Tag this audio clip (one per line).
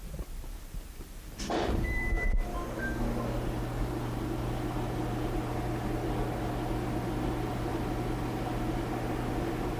alive
black-out
civilization
comfort
digital
dwelling
home
house-hold
household
modern-age
noises
power-outage
rebirth
returned
salvation
urban